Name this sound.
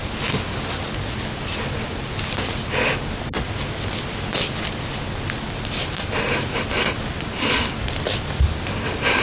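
cat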